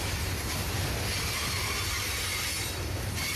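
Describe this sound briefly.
Freight train of coal hopper cars rolling past close by: a steady rumble and clatter of steel wheels on the rails.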